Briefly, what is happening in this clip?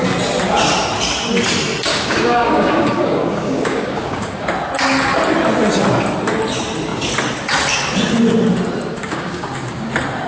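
Table tennis balls clicking off rubber paddles and the table in a steady series of sharp hits, as a feeder serves backspin balls one after another and a player answers each with a forehand. Voices talk in the background.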